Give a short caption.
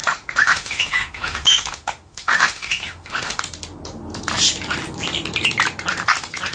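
A budgerigar's feet scratching and clicking on sheets of paper, a rapid, crackly patter of small steps.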